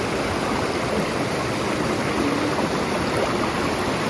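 Shallow stream cascading over rocks: a steady, even rush of flowing water.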